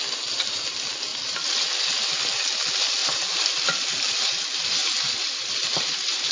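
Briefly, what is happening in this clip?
Sliced sausage and minced garlic sizzling steadily in hot oil in a pot.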